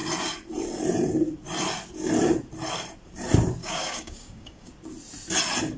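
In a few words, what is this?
knife sharpener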